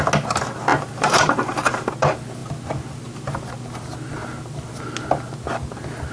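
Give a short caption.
A screwdriver backing small screws out of a circuit board inside a plastic housing: scattered clicks and taps of the metal tip on screw heads and plastic.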